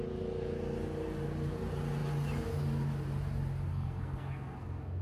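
A motor vehicle's engine running steadily, a low hum holding an even pitch. A few faint bird chirps come over it.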